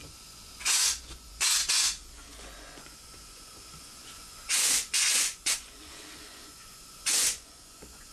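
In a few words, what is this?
air blow gun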